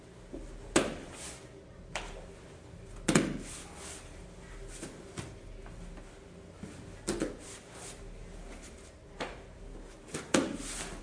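Thuds and slaps of hands and bodies landing on a foam grappling mat during jiu-jitsu mount drills, with shuffling and cloth movement between. Four of the impacts are louder than the rest, spread a few seconds apart.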